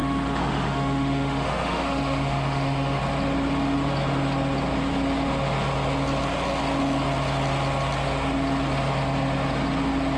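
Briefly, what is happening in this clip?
John Deere 648R stand-on mower's engine and 48-inch cutting deck running steadily while mulching leaves with X-Blades.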